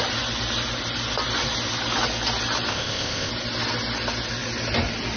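Ground beef and mushrooms sizzling in a hot wok while a wooden spatula stirs them, with a few sharp knocks of the spatula against the pan.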